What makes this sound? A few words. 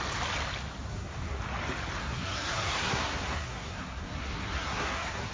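waves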